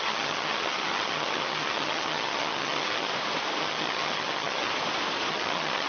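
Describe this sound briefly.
Small waterfall, two cascades pouring down a rock face: a steady, even rush of falling and splashing water, mostly hiss with little low rumble.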